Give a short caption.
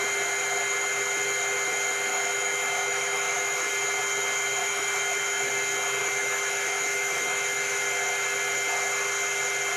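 Metal lathe boring out a metal bush with a boring bar to a fraction over 22 mm.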